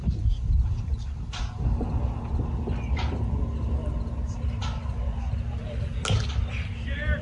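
Bat striking a pitched baseball: one sharp crack about six seconds in, over steady wind rumble on the microphone.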